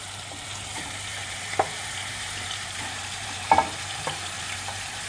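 Raw minced meat sizzling in hot oil as it is stirred and broken up with a spatula, with a few short knocks of the spatula against the pot.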